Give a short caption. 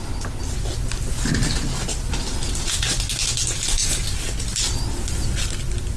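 Light crackling and rustling of a crispy rice pancake (bánh xèo) being handled and broken up by hand.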